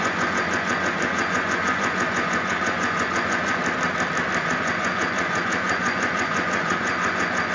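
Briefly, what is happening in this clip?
5-inch gauge live-steam model of the Lion locomotive running free on the bench, its wheels spinning: a steady, rapid, even beat of exhaust and motion. The gas burner is off, so it runs on the boiler's stored steam alone.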